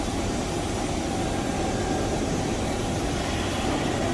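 Hanshin 5000-series 'Jet Car' electric commuter train at a station, a steady low rumble and hum with no sudden sounds.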